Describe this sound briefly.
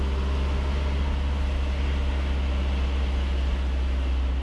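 Steady low rumble of a vehicle's engine and road and wind noise while driving along a road.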